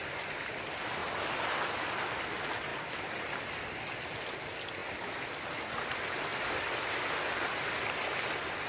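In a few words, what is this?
sea waves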